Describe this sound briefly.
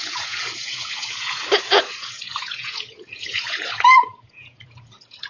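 Water from a garden hose splashing into a small inflatable paddling pool, in spells with quieter gaps between them.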